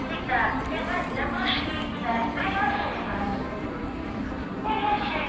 From one end of the pedestrian street to the other. Interference of attention grabbing sounds. Megaphones, loudspeakers footsteps, voices. Recorded with Tascam DR-07 plus Soundman OKM Klassik II.
Irkutskaya oblast', Russia, 23 October 2015, ~16:00